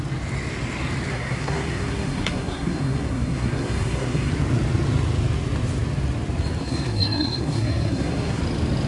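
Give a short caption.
Steady road-traffic rumble.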